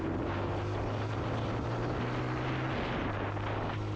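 Motorcycle engine of a TVS Apache RTR, a single-cylinder, accelerating hard through the gears. The engine note drops about three seconds in. Wind rushes over the microphone throughout.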